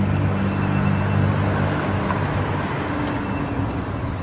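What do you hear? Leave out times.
Street traffic.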